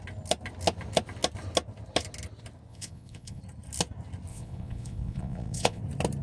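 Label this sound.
hand tools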